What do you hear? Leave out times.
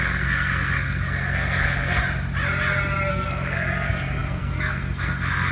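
Sheep and lambs bleating over and over, many calls overlapping.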